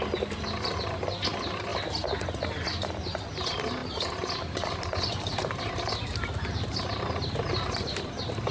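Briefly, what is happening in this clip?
A group of ducklings peeping in rapid, overlapping high chirps, with scattered sharp taps of bills on a stainless steel bowl and waterer. A low rumble runs underneath.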